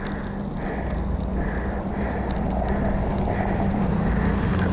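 Traffic and road noise heard from a moving bicycle, with wind on the microphone. The noise swells steadily, and a loud passing sound comes just before the end.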